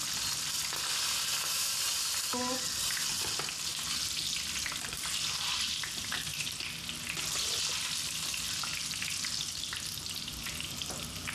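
Peanuts, chillies and garlic frying in hot oil in a nonstick pan, sizzling steadily with sharp popping crackles; the heat has just been switched off because the oil is popping. A metal skimmer stirs and scrapes through the pan, lifting the fried peanuts out.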